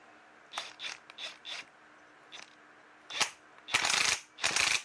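Ratchet wrench with a 13 mm socket clicking while tightening the flywheel nut on a Poulan P3314 chainsaw: a few separate clicks, then two longer, louder runs of ratcheting near the end.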